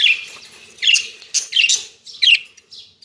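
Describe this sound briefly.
Small caged parrots chirping: a string of short, sharp, high calls.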